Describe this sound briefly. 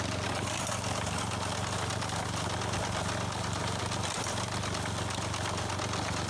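Walk-behind rice binder (reaper-binder) running under load through standing rice: its small single-cylinder engine hums steadily.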